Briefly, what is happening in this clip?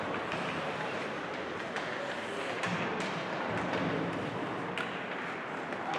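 Ice hockey play in a rink: steady scraping and clatter of skates and sticks on the ice, with a few sharp knocks of puck or sticks, under spectators' voices.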